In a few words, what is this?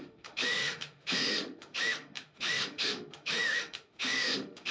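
cordless drill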